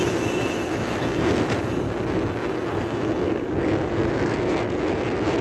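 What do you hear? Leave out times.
A car driving across a bridge, heard through an open side window: a loud, steady rush of tyre and wind noise.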